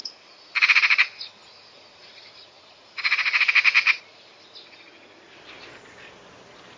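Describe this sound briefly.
Eurasian magpie chattering: three harsh, rapid rattles.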